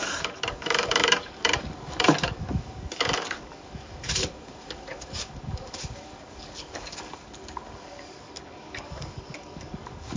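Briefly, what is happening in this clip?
Handling noise from an electric scooter's handlebar and a screwdriver.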